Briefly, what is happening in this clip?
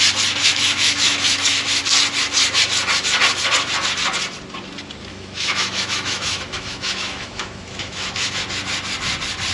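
Hand sanding of a 1991 Chevrolet Camaro fender with 220-grit sandpaper on a sanding block, in fast back-and-forth strokes that scuff the old paint so primer will stick, not cutting to bare metal.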